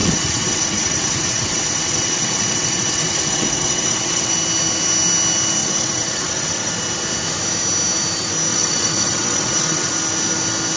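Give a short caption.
Home-built gas-fired fluid bed coffee roaster running: a steady rush of blower air with a high, steady whine over it.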